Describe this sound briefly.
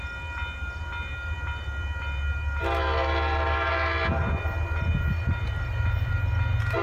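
MBTA HSP46 diesel locomotive approaching on a commuter train.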